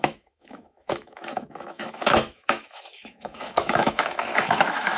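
Toy packaging being opened by hand: a few sharp clicks and snaps of the cardboard box and its clear plastic blister, the loudest about two seconds in. From about three and a half seconds in come a couple of seconds of plastic crinkling and rustling as the blister tray slides out of the box.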